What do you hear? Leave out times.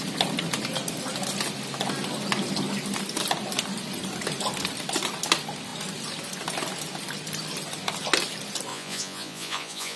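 Steady rain falling.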